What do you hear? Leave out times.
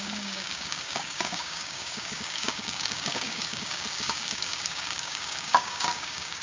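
Chicken curry sizzling in a metal pot, with a spoon stirring and clicking against the pot.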